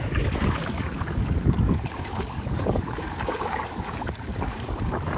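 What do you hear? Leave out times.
Paddle strokes dipping and splashing in lake water beside a stand-up paddleboard, with water sloshing at the board and wind rumbling on the microphone.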